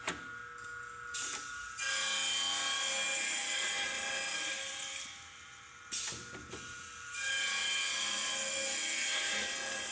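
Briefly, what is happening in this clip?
Automatic wedge saw cutting wooden strips.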